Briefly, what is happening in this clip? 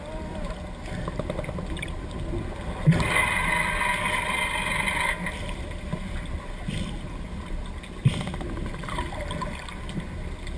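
Muffled underwater noise picked up by a GoPro camera in its waterproof housing, with scattered knocks and clicks.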